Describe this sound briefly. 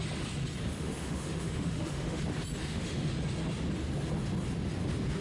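Freight train's string of refrigerated boxcars rolling past close by: a steady rumble of steel wheels on the rails.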